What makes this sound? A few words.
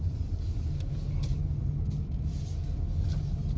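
car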